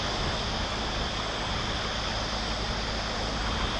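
Shallow river running over stones and gravel: a steady wash of flowing water.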